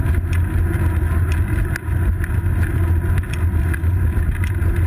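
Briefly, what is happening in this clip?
Steady, loud low rumble of a road bike rolling on asphalt, with road vibration and wind buffeting picked up through a seat-post-mounted GoPro Hero 2.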